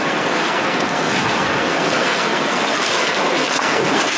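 Shallow river current flowing past, a steady rush of water.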